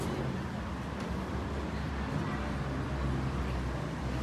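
Road traffic held at a closed level crossing: a steady low rumble of idling vehicle engines, with a few faint clicks.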